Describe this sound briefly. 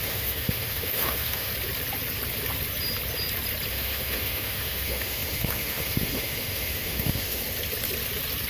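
Pond water trickling steadily while a crowd of goldfish and koi jostle at the surface.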